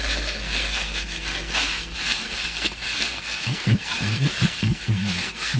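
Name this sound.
human voice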